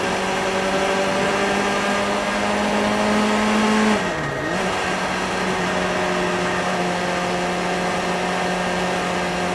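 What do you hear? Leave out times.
Motorcycle engine running at cruising speed with wind rush over it. The engine note holds steady.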